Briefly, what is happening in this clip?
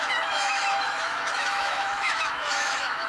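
A huge flock of greater white-fronted geese calling in flight: a dense, unbroken chorus of overlapping honks from thousands of birds lifting off together.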